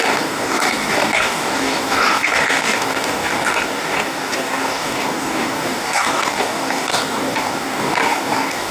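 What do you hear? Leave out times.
Unboxing handling noise: a cardboard box and a thin plastic packaging tray being handled and small plastic stacking cups taken out, giving scattered sharp clicks and short rustles.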